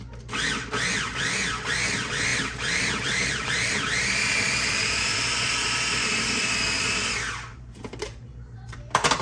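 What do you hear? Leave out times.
Small electric food chopper's motor whirring as it chops celery and onion. It runs in long stretches and a run of short pulses.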